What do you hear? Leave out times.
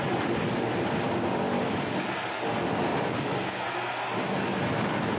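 Electric demolition hammer chipping ceramic wall tiles and the mortar bed off a bathroom wall.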